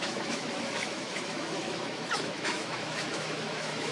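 Newborn macaque giving short, high squeaking cries, about five over the few seconds; the loudest, a little past halfway, falls sharply in pitch.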